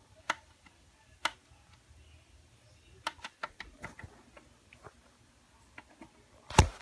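Handling noise of the phone filming: scattered light clicks and taps while it is moved, then one loud thump a little after six and a half seconds in.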